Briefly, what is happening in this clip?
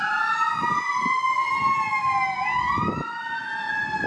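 Fire engine siren wailing, rising and falling slowly in pitch as the engine drives away.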